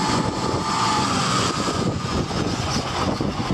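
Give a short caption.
A 1996 International 8100 single-axle truck's diesel engine running as the truck rolls up over gravel and stops.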